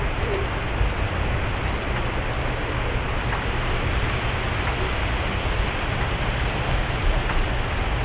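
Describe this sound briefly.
Steady rain falling, with many small sharp ticks of drops landing close by, over a steady low rumble.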